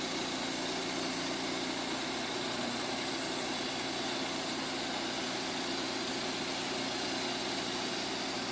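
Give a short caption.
Single-cylinder Honda GX390 engine of a portable band sawmill running steadily.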